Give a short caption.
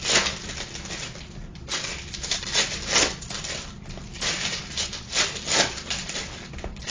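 Trading card pack wrappers crinkling and tearing open, with cards handled and shuffled: a soft run of short, irregular rustles and crackles.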